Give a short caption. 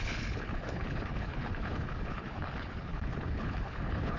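A mountain bike rolling over a dry dirt trail: tyre noise with scattered rattles and clicks from the rough ground, under wind buffeting the bike-mounted camera's microphone.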